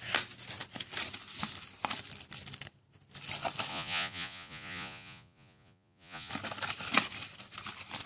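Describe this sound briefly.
Hands handling a cardboard smartphone box and its packaging: the inner tray sliding out, and plastic wrapping around the accessories crinkling and rustling. The sound comes in bursts with brief pauses.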